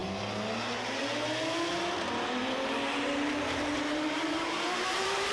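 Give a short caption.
An R33 Nissan Skyline GT-R's RB straight-six at full throttle, launching off the line.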